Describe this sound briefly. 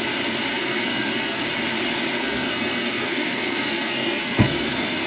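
Electric kettle heating to the boil.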